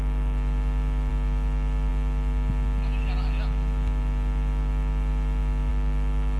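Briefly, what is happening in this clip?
Steady electrical mains hum, a low even buzz with many overtones, as from an idle sound system.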